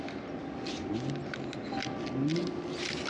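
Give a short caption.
Kayak being paddled.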